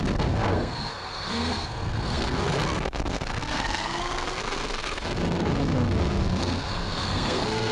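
Five-inch FPV quadcopter's motors and Dalprop Fold 5.1 folding propellers whining, the pitch rising and falling several times with the throttle, over a steady rush of prop wash and wind noise.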